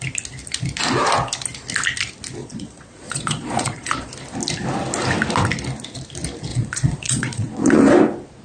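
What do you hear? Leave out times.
Wire whisk beating a runny batter of milk and eggs in a glass bowl: faint, irregular sloshing and splashing.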